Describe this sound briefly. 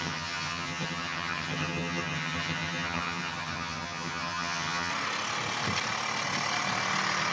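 Small quad-bike engine running, its note rising and falling as it tows a sled through snow.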